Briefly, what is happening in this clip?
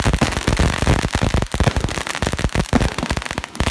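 Hanging strings of red Chinese firecrackers going off in a loud, dense, rapid crackle of bangs.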